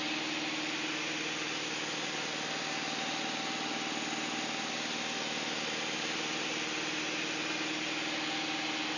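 Van's RV-6 light aircraft's piston engine and propeller droning steadily at cruise power, heard from inside the cockpit, with an even hiss over the drone.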